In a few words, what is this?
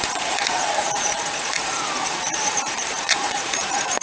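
carburettor parts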